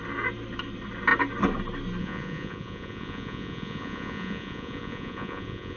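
Dodge Ramcharger engine running at a low, steady speed, picked up by a camera bolted to the truck's underside cross member. A few sharp knocks from underneath come between about a half and one and a half seconds in, the loudest about one and a half seconds in.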